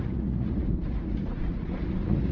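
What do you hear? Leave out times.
Thunderstorm.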